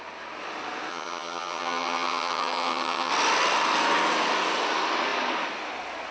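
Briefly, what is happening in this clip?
Road traffic passing close.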